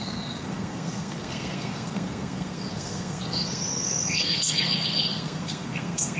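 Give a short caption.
Looped background track of bird chirps with a short buzzy trill.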